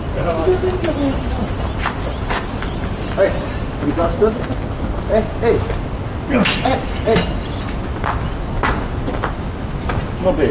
neoscenes: birds and construction workers
Bundoora VIC, Australia